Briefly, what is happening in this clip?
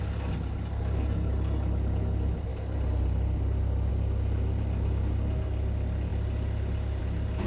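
Bobcat S185 skid steer's diesel engine running steadily.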